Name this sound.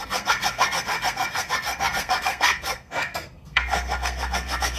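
rasp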